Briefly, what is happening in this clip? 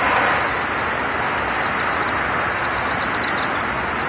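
Continuous high-pitched chittering of a large flock of chimney swifts circling over their roost chimney, over a steady background of traffic noise.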